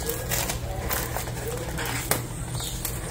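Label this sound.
plastic sleeve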